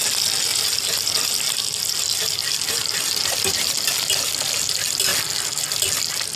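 Steady sizzling of a hot frying pan, with a few light clicks of a spoon stirring in a metal saucepan.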